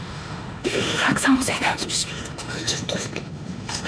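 A woman's hushed, whispered speech, breathy and quick, starting about a second in after a soft breath.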